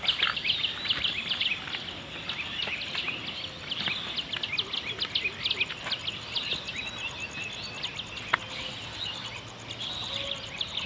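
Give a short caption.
Small birds chirping continuously in a dense run of short, high chirps over steady outdoor background noise.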